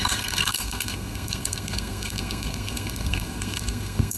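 Light clicks and taps from a laptop hard drive and its makeshift mounts being unscrewed and handled: a quick run of clicks in the first second, then a few scattered taps, with a couple more clicks near the end.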